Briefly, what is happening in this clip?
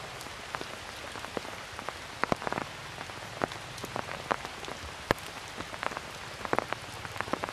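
Steady rain falling on forest foliage, with many sharp ticks of large drops striking close by.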